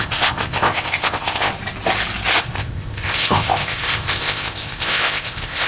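A Funko Mystery Minis blind box being opened by hand: a run of small cardboard clicks and tears, then about two and a half seconds in, a denser stretch of crinkling as the wrapper inside is pulled open.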